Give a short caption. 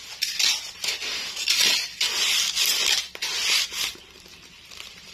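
Kerupuk being stirred and turned in hot sand inside a clay frying pot: repeated gritty scraping and rustling strokes.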